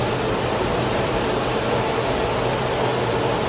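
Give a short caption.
Large 12-volt DC exhaust fan running off a battery, a steady rush of moving air with a steady motor hum.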